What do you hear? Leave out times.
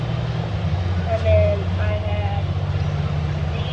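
Steady low rumble of a vehicle in motion, heard from inside the cabin.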